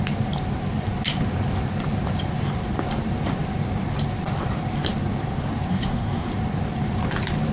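A person quietly chewing a chocolate-coated biscuit snack, with soft mouth clicks and small crunches. There are a couple of sharper clicks, about half a second in and about halfway, over a faint steady hum.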